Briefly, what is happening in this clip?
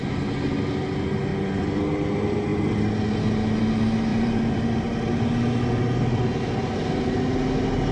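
A Garrett TPE331 turboprop engine on a Swearingen Merlin IIIB starting up, heard from inside the cockpit. Its whine and rumble climb steadily in pitch and loudness as the engine spools up.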